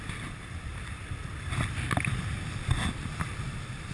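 Steady low rumble of wind and water with a few short sharp knocks, the loudest about three seconds in.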